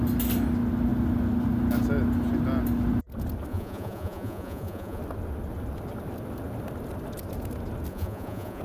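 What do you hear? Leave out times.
Rebuilt Lincoln 1000 conveyor pizza oven running.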